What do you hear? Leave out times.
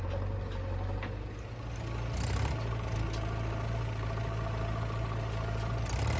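Diesel engines of a JCB 3DX backhoe loader and a Mahindra 475 DI tractor running with a steady low hum.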